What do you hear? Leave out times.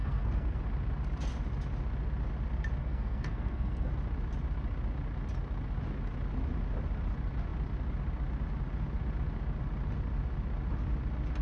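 Steady low engine rumble, with a few sharp metallic clanks as scrap is pulled out of a pickup bed and dropped.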